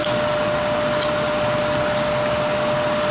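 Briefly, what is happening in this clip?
A steady background hum with one constant tone, and a handful of faint short clicks from a whittling knife cutting into the wooden carving.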